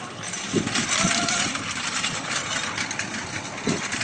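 A pair of horses pulling a four-wheeled marathon carriage at a trot over grass: soft, irregular hoofbeats and the rattle of the carriage and harness.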